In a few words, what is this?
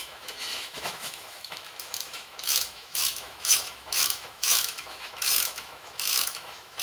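ratchet wrench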